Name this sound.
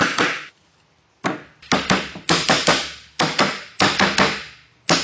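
hammer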